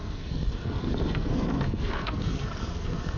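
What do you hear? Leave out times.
Strong wind (around 25 knots) buffeting an action camera's microphone, over a rush of water and spray from a foil board crossing choppy water, with scattered sharp ticks.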